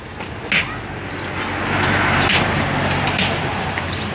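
Three sharp chopping blows into tree wood, irregularly spaced about a second apart, as a tree near power lines is cut. A rustling noise swells in the middle and fades.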